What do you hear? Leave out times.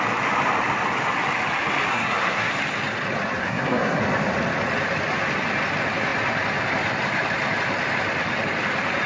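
McCormick-Deering 10-inch Type D feed grinder grinding shelled corn into coarse meal, driven by flat belt from a 5x6 English Iron Works steam engine turning at about 350 RPM; a steady, dense mechanical running.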